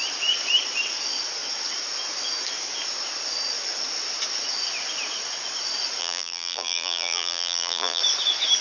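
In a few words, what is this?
insects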